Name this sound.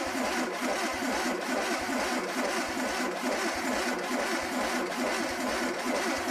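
engine cranking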